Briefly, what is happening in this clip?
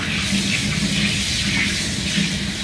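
Water running steadily from a tap into a sink as soapy hands are rinsed under it.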